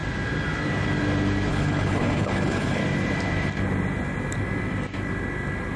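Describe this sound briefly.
A steady mechanical drone, like a motor or engine running, with a low hum and a faint high whine.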